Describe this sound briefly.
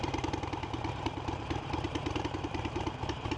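Harley-Davidson Iron 883 Sportster's air-cooled V-twin running steadily under way, heard from the handlebars.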